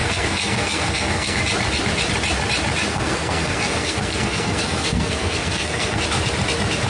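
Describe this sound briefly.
Pug panting rapidly and steadily while in labour, with a few brief soft knocks from movement.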